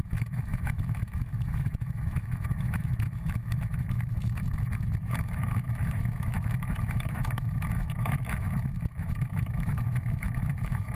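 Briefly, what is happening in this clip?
Steady low rumble of a fast ride along a rough, leaf-covered dirt trail, with small knocks from bumps scattered through it.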